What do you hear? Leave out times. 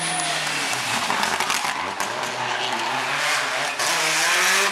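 Mitsubishi Lancer Evolution rally car's turbocharged four-cylinder engine revving hard as the car drives past close by, with tyres squealing on the tarmac.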